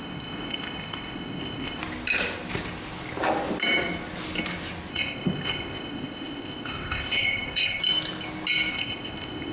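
Glassware and tableware clinking on a table: scattered light clinks with a short ring. The strongest comes about four seconds in, and several fall close together near the end, over a faint steady hum.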